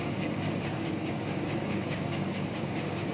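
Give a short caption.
Rice-milling machinery running steadily: a constant mechanical din with a fast, even rattle.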